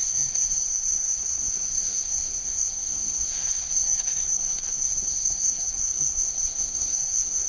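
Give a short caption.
Chorus of rainforest insects at night: a steady high-pitched trill.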